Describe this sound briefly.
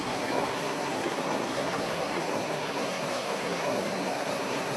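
Muddy floodwater rushing in a steady, unbroken torrent as a swollen stream pours over a low concrete causeway.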